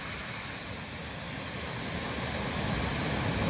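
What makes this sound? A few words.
ocean waves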